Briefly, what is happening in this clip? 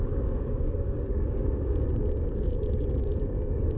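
A car driving: a steady low rumble of engine and road noise, with scattered small knocks and rattles.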